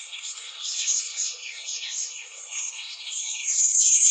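Many small birds chirping at once, a dense chorus of quick high chirps that grows louder near the end.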